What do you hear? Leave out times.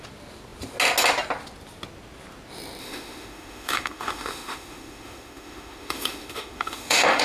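A kitchen knife scraping and tapping against a plastic spice-rub container while cutting open its seal: scattered clicks.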